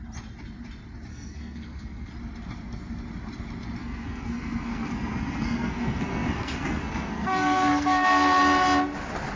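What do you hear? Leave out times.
Diesel locomotive hauling a passenger train drawing near and passing close by, its engine and wheels growing louder.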